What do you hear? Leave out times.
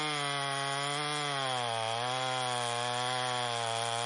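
Two-stroke chainsaw cutting through a large sugar pine log at full throttle, its engine pitch sagging and recovering again and again as the bar loads in the cut.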